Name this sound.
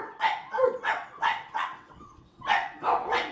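puppy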